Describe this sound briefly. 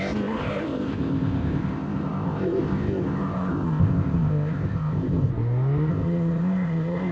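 Snowmobile engine running under way, its pitch rising and falling again and again as the throttle is opened and eased off.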